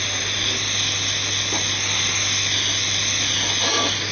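Small jeweller's soldering torch flame hissing steadily while heating the work on a charcoal block, with a low steady hum underneath. A short, louder rush of noise comes about four seconds in.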